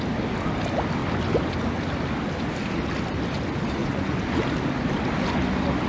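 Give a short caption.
Steady rushing of strong wind on the microphone, with a few light clicks.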